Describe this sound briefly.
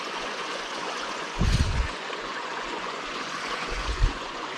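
Small creek flowing: a steady rush of running water.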